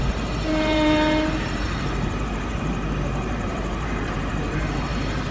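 Indian Railways electric locomotive horn: one steady blast about a second long, starting about half a second in, over steady background noise of the approaching train.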